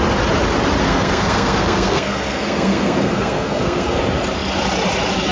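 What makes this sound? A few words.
traffic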